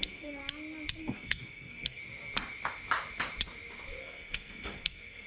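Steel striker struck against flint again and again: sharp metallic clicks with a short ring, roughly twice a second and bunched closer together in the middle.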